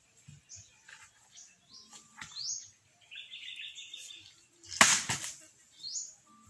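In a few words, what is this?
chopping coconuts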